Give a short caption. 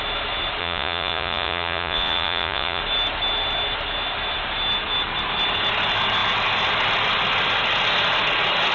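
Labrie Minimax garbage truck's engine running steadily.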